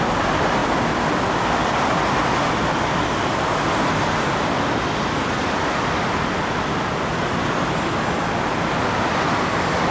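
Steady traffic noise from cars driving slowly past on a curving road, an even rush with no distinct engine or horn sounds.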